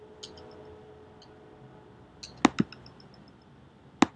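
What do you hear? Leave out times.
Scattered sharp clicks of a computer mouse button, most faint.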